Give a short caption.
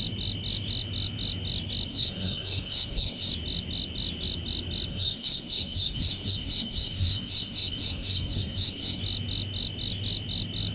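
Night chorus of crickets and other insects.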